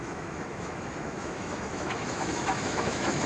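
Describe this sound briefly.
A 1950s archive recording of a steam-hauled goods train passing, its wagons clattering over the rail joints.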